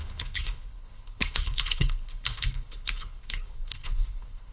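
Typing on a computer keyboard: quiet, irregular keystrokes in short runs with brief pauses between them.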